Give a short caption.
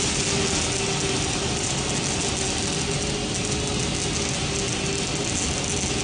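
Dual-torch automatic pulsed gas metal arc welding on steel pipe: the arcs crackle and hiss steadily over a low steady hum.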